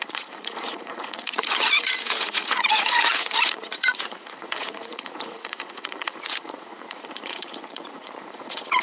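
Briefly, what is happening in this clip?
Crackling and small snaps from a whole chicken being singed over an open wood fire, with rustling as the bird is turned and handled by hand.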